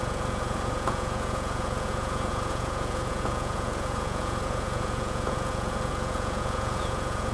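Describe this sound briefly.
A steady low mechanical hum with faint constant whining tones above it, unchanging throughout, broken only by a few faint ticks.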